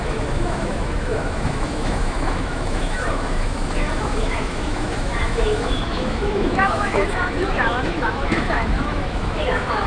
Zhongxiao Fuxing Station, Taipei city - Zhongxiao Fuxing Station
soundwalk in the Zhongxiao Fuxing Station, Sony PCM D50 + Soundman OKM II
信義區, 台北市 (Taipei City), 中華民國, 9 July 2013